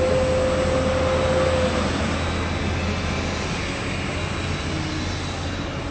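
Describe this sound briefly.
Stationary Class 484 electric multiple unit, its onboard equipment running with a low, steady hum.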